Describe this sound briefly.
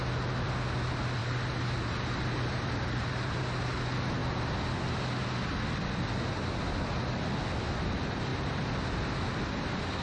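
Piston engine and propeller of a single-engine aerobatic plane droning in flight, under heavy wind noise on the microphone.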